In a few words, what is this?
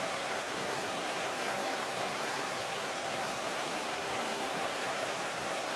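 river water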